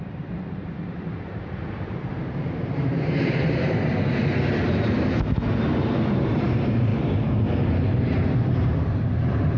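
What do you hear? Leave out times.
Airplane flying overhead.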